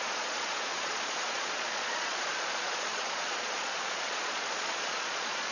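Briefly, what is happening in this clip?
Horcones River rushing over boulders and small cascades: a steady, even rush of water.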